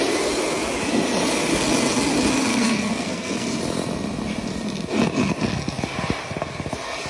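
A stream of liquid poured from above into a glass jar of water, splashing steadily, then breaking into a few separate splashes and drips as the pour trails off about four and a half to six and a half seconds in.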